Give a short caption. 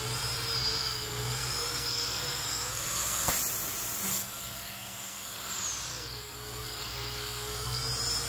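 Angle grinder with a sanding disc running against a pine tabletop, its high motor whine wavering continuously as the disc is pressed and moved over the wood.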